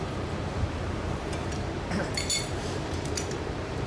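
Metal hand tools clinking against aircraft engine cylinder hardware: a few light metallic clinks and short rings, a cluster of them about halfway through, over a steady low rumble.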